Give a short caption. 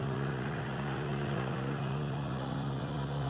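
Engine of an off-road side-by-side running at a steady pace, heard from the driver's seat.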